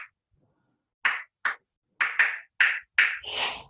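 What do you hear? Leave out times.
A dancer's short, sharp breaths and hissing mouth sounds, about eighteen puffs, marking the rhythm of the movement.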